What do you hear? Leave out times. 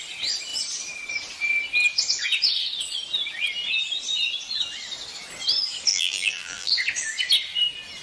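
Many small birds chirping and twittering in a dense, continuous chorus of short chirps and quick trills.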